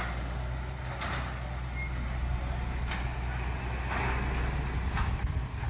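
Heavy diesel engine running steadily, with a few short knocks and a brief hiss partway through.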